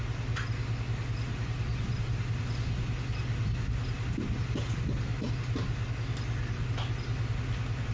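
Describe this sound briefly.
Diesel engine of a ZCU-20 diesel-electric locomotive running with a steady low drone under load as the train pulls away.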